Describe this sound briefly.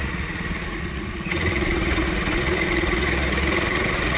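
Go-kart engine heard from on board the kart.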